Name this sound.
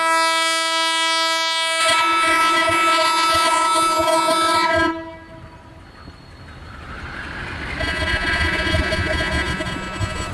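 diesel locomotive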